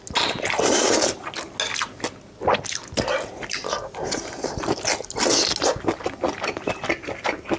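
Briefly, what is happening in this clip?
Close-miked slurping of translucent noodles out of a chili broth.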